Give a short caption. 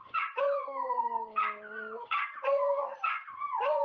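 A beagle and a miniature schnauzer howling and yipping together, set off by a recording of the schnauzer barking.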